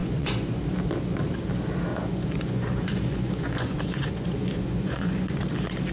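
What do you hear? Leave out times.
Sheet of origami paper handled, folded and creased by hand: scattered small crackles and clicks of stiff paper over a steady low background hum.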